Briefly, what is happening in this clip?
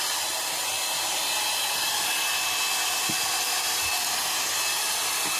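Handheld hair dryer blowing hot air steadily, with a thin motor whine over the rush of air, heating an old vinyl floor tile to soften its glue.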